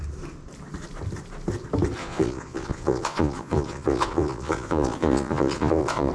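A liquid mixture beaten by hand in a stainless steel bowl: quick rhythmic strokes with wet slaps and clinks against the metal, about four a second, starting a couple of seconds in and getting louder before stopping near the end. A single sharp click at the very start.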